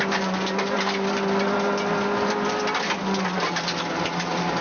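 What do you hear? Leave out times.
Rally car engine running hard on a gravel stage, heard from inside the cabin, with a dense crackle of gravel and stones hitting the underbody and wheel arches.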